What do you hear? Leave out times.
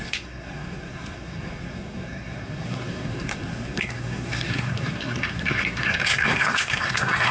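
Kitchen scissors snip and clink against a glass bowl a few times.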